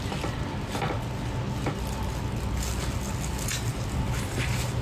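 Wet squishing as a piece of spicy marinated crab is squeezed in a plastic-gloved hand, then chewing as the crab is bitten. Three sharp clicks sound over a steady low hum.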